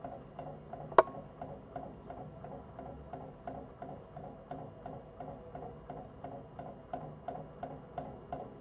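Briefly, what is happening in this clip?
Homemade model Stirling engine, built from scrap, running steadily at about 120 revs per minute, its crank, flywheel and linkage making an even rhythm of light mechanical clicks.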